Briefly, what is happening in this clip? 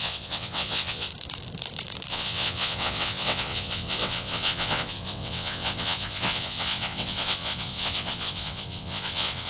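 Dry grass burning, crackling and popping.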